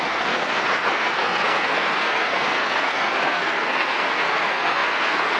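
Large audience applauding steadily, a dense even clatter of many hands clapping.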